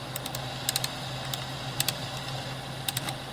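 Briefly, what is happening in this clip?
Hand-operated cable jack (come-along) ratcheting under load as its handle is pumped.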